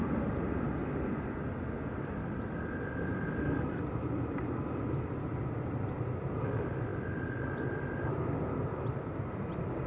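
Airbus A320-family jet airliner flying over on landing approach: a steady distant engine rumble with a hiss, slightly louder at the start.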